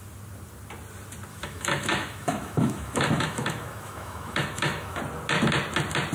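Scattered light taps and clicks of painting tools being handled at an easel, starting about one and a half seconds in and coming several times a second at moments.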